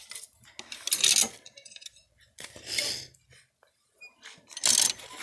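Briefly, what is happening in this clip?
Fuzzy blankets being rummaged and pulled around on metal store shelving, with rustling and knocking close to the phone's microphone in irregular bursts.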